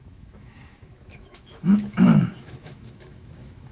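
A person coughs twice in quick succession, about two seconds in, against quiet room tone.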